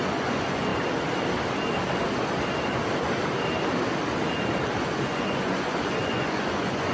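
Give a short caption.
Steady rushing background noise, even throughout.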